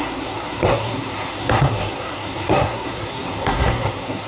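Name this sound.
embroidery needle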